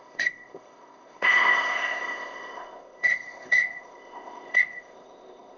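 Electric oven's touch-pad control panel beeping as the keys are pressed to set baking at 425°F. There is a short beep, then a longer, louder tone about one and a half seconds in that fades out, then three short beeps as 4, 2 and 5 are keyed in.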